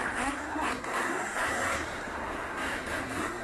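Small nitro (glow-fuel) RC car engines running: one revving up and down in quick blips while another holds a steady note underneath. The engines are still being tuned and run a little rich.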